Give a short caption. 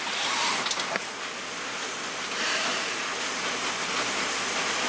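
Steady hiss of compressed air driving a homemade smoke machine, a paint can of baby oil heated by a diesel glow plug, as it pumps smoke into the carburettor in a smoke test for vacuum leaks.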